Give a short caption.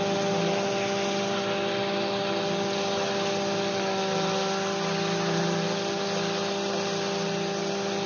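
High-pressure water wand blasting into gravel and soil, with a steady hiss, over the constant hum of a running machine with a steady whine.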